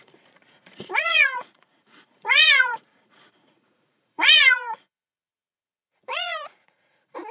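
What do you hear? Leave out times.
A kitten meowing over and over.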